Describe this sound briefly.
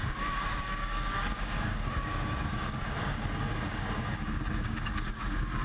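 KZ-class 125cc two-stroke shifter kart engine at racing speed, its pitch climbing and falling again and again through acceleration, braking and gear changes.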